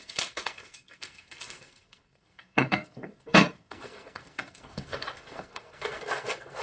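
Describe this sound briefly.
Plastic protective covers being pulled off and crumpled from monitor-mount parts.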